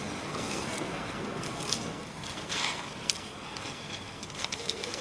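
Leaves and thin branches rustling and crackling as a young monkey climbs and leaps through saplings, with a few sharp snaps from about one and a half seconds in.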